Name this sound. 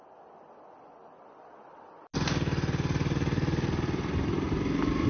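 motorcycle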